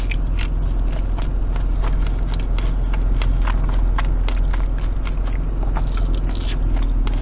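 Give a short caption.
Close-up biting and chewing of a fried, breaded mac and cheese ball dipped in sauce, with many short crunchy, wet clicks throughout, over a steady low hum in the car cabin.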